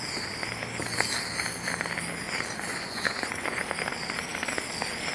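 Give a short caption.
Potassium reacting with the water in a jar of cola and burning with a flame at the surface: a steady sizzling hiss with rapid crackles and a few sharper pops.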